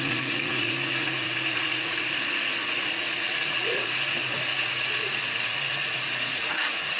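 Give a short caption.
Chopped tomatoes and vegetables sizzling as they fry in a metal pot, with a steady hiss.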